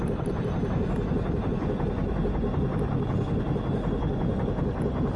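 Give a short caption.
Small fishing boat's engine running, a steady low rumble.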